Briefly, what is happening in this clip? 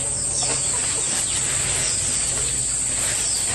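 Rural garden ambience: a steady, high-pitched insect buzz with scattered short bird chirps over it.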